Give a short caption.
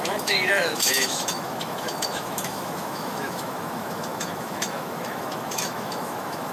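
Steady low background hiss, with a few brief faint voices and scattered light clicks.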